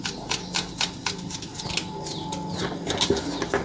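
A small brush scrubbing a plastic comb in soapy water, its bristles flicking across the comb's teeth in quick, irregular clicks.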